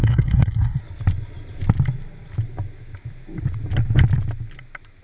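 Kayak hull sliding and bumping over grass: a rough low rumble broken by sharp knocks, carried through the hull to the stern-mounted camera. It dies away near the end as the kayak comes to rest.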